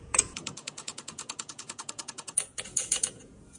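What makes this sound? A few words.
ratchet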